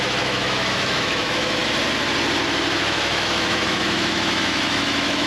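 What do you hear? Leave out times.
Slow riverboat's inboard engine running steadily under way, a continuous drone heard on board.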